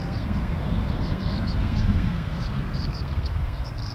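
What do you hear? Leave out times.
Low, steady rumble of distant Panavia Tornado jet engines running on the ground, with birds chirping over it in quick, short high notes.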